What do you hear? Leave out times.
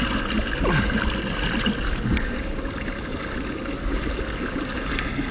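Jet ski running slowly with a low engine rumble and water churning from the jet at the stern while it pulls an inflatable ring on a tow rope.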